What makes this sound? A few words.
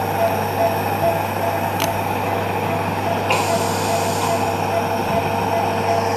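patient monitor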